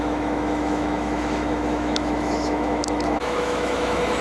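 Fishing boat's engine running steadily, a constant hum under a hiss of wind and sea, with a couple of faint clicks near the middle. The hum jumps abruptly to a higher tone a little after three seconds in.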